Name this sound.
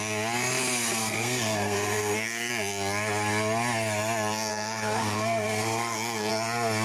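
motorcycle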